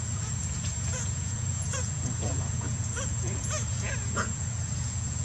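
Newborn long-tailed macaque crying in a string of short, high squeaks, from about a second in until past four seconds, over a steady low background rumble.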